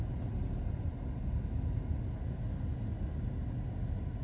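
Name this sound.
car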